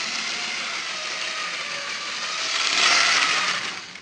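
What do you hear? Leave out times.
Vintage 9V Lego train motors running along the track, a whine that wavers in pitch over a rattling rumble.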